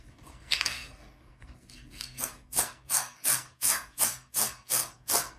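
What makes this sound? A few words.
spray can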